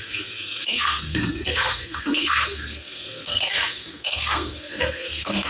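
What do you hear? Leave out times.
Metal spatula scraping and clinking against a metal kadhai, in irregular strokes, as fried boiled eggs are stirred into thick masala.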